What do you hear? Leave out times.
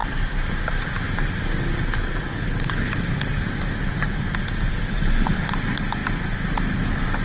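Motorcycle engine running at low speed in slow traffic on a rain-soaked road, over a steady hiss of rain and wet tyres, with scattered sharp ticks.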